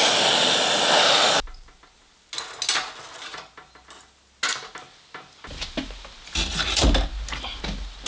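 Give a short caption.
Handheld gas blowtorch lit with a sharp click.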